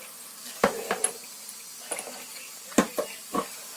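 Dishes knocking and clinking: a series of sharp knocks, loudest about a second in and again about three seconds in.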